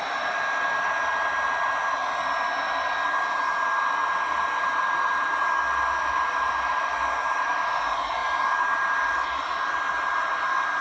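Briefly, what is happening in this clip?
Electric heat gun blowing steadily, a continuous rush of air with a faint motor whine, as it heats and pushes wet paint and resin across a glass panel.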